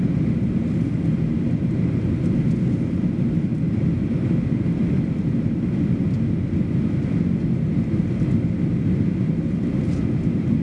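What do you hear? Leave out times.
Steady cabin noise of a Boeing 737-800 in flight, heard from a window seat over the wing: its CFM56-7B turbofan engines and the rushing air make a constant low drone, with a faint steady whine above it.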